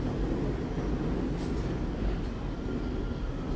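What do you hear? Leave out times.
R68A New York City subway train rolling into the station and slowing to a stop, with a dense rumble of wheels and cars that eases off.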